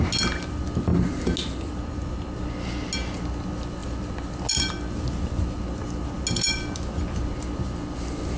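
A clear glass bowl clinking as chicken is dipped and turned in egg wash. About eight sharp knocks at uneven intervals, the two loudest ringing briefly about four and a half and six and a half seconds in.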